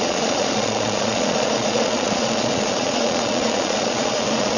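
Steady background hum with an even hiss and no other events.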